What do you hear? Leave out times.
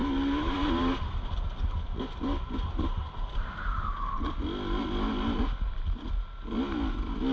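Dirt bike engine racing over rough ground, revving up and falling back over and over as the throttle is worked, over a heavy low rumble.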